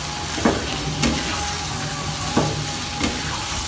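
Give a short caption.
Boiled urad dal and tomato masala sizzling in a non-stick wok as it is stirred with a plastic spatula, with irregular scrapes and taps of the spatula against the pan.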